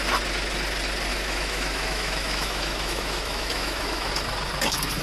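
Bus running with a steady low rumble of engine and road noise.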